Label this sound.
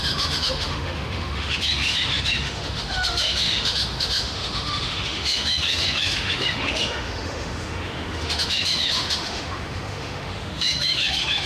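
parakeet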